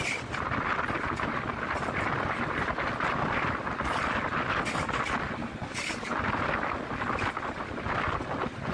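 Wind buffeting a microphone held out of a moving Class 33 diesel locomotive, with the train's running noise beneath, in uneven gusts.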